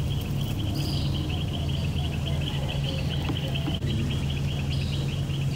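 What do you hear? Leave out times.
Outdoor ambience: insects trilling steadily in a fast, even pulse, with a few faint bird chirps and a low background rumble.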